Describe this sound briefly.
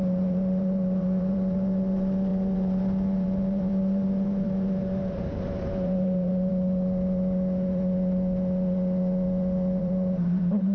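Sport motorcycle engine running at a steady cruising pitch, heard from the rider's seat with wind noise underneath.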